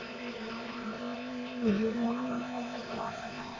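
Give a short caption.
CNC milling spindle running with a steady whine as its cutter mills the edge of a solid-wood panel, with chip and cutting noise.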